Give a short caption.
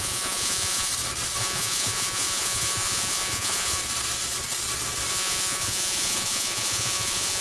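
MIG welder arc crackling steadily as a bead is laid on a steel drum.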